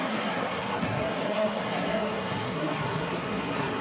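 Kone EcoDisc gearless traction lift car travelling upward: a steady hum with a faint constant whine, and a couple of faint clicks about one and two seconds in.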